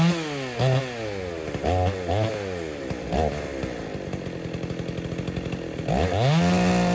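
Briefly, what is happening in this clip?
Ported Dolmar 116si two-stroke chainsaw with a 25-inch bar running in a large log, its revs repeatedly climbing and falling back in short bursts, with two longer spells held at high revs. The owner suspects a fouling spark plug or a fuelling problem behind its uneven running.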